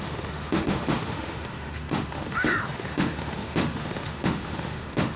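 Aerial fireworks shells bursting in quick succession, a sharp bang every half second to second, with a short falling whistle about two and a half seconds in.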